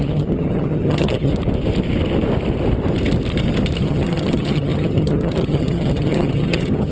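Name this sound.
mountain bike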